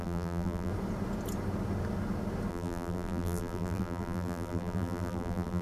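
Steady low hum of a parked car running, heard from inside the cabin, with a few faint light ticks.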